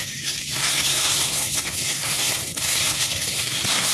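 Cucumber vine leaves rustling and crinkling as hands push through them and pull at a ripe cucumber, with one sharp snap near the end as the stem breaks.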